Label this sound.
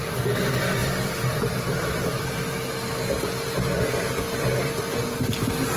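shop vacuum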